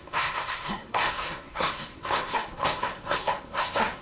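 Meat cleaver chopping chicken gizzards on a wooden cutting board, a steady run of strokes about three a second. The blade is dull, so each cut takes extra effort.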